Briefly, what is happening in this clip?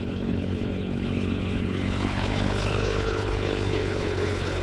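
1980 Honda XR500R's single-cylinder four-stroke engine being kickstarted: a few kicks.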